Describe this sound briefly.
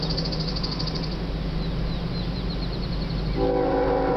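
Distant air horn of an approaching BNSF GE ES44DC locomotive sounding for the crossing.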